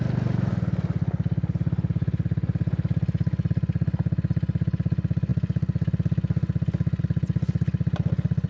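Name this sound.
ATV engine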